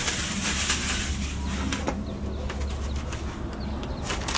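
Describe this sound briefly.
Plastic bag and flour sack rustling and being shaken as they are handled, in several spells of crinkling noise.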